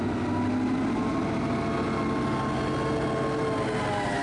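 EMD 567 diesel prime mover of a Herzog rail train's power car running steadily as the unit passes close by, its tones sagging slightly in pitch near the end as it moves away.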